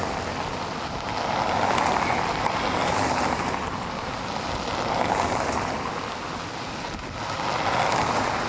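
Race convoy of team cars and bicycles going by on a cobblestone road, with tyres rumbling over the cobbles. The noise swells three times as cars pass close by.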